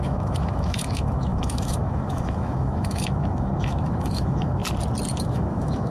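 Irregular small metallic clicks and scrapes of fishing pliers working a blade bait's hooks out of a bass's mouth, over a steady low rumble.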